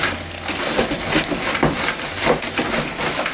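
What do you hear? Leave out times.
Cardboard toy box being cut and pulled open by hand: an irregular run of sharp clicks, scrapes and crinkling cardboard.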